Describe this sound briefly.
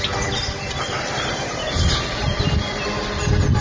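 Irregular low thumps of footsteps and handling knocks on a phone microphone while walking over grass, with faint bird chirps behind.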